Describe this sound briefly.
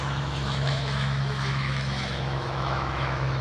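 Propeller aircraft engine running, a loud steady low drone.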